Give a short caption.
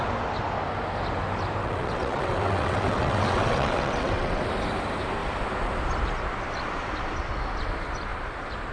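KiHa 40-series diesel railcar approaching a station.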